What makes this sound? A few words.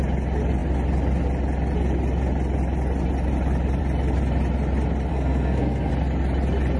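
crane engine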